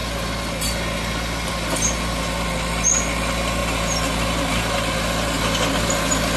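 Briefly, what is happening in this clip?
Heavy diesel engine of earthmoving machinery running steadily.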